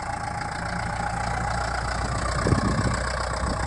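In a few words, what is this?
vehicle engine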